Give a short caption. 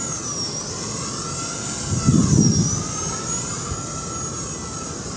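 Walkera V120D02S mini electric flybarless RC helicopter flying: a high-pitched motor and rotor whine that keeps rising and falling in pitch as it manoeuvres. Wind buffets the microphone.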